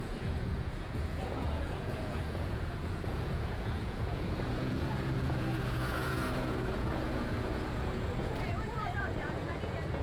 Traditional temple festivals, Fireworks sound, Traffic Sound, Cicada sounds